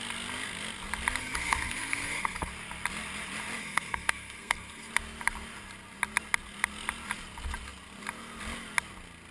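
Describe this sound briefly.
Can-Am Renegade 800 ATV's V-twin engine, heard from on board, revving up and down as it is ridden, with frequent sharp clicks and rattles over the engine, thickest in the first two-thirds.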